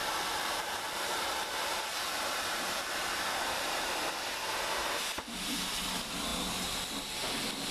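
CNC plasma cutter torch cutting sheet metal, a loud steady hiss of the plasma arc and air jet. The hiss breaks briefly about five and a half seconds in and eases near the end as the cut finishes.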